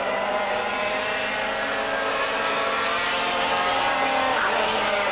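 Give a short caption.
Several Formula TKM 100cc two-stroke kart engines running on track, their notes overlapping and constantly rising and falling as the karts brake into and accelerate out of the corners.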